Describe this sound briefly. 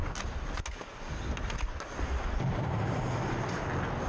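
Ice hockey skates scraping and carving on the ice.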